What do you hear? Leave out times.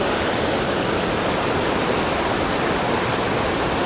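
Steady rushing of a small mountain trout stream spilling over rocks and a riffle into a pool, starting after a brief moment of silence.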